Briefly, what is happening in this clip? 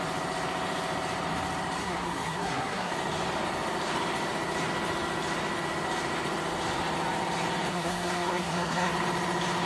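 Automatic platen die-cutting machine for corrugated and duplex board running.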